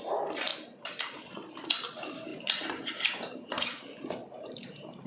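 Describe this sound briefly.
Close-miked eating sounds: fried chicken being bitten and chewed, with a steady run of crisp crunches and clicks over wet chewing and mouth sounds.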